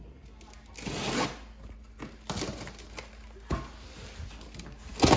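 A large cardboard shipping box being opened by hand: rustling and scraping of cardboard flaps, with a few sharp knocks, the loudest about five seconds in.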